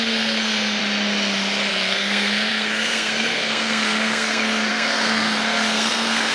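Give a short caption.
Pro Stock pulling tractor's turbocharged diesel engine at full throttle, dragging a weight-transfer sled.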